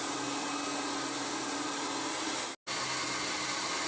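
Handheld hair dryer running steadily, a rush of air with a low hum under it. It cuts out for an instant near three seconds in and comes straight back.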